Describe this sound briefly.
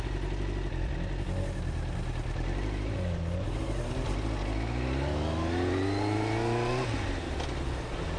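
Yamaha Thunderace's inline-four engine running steadily under way.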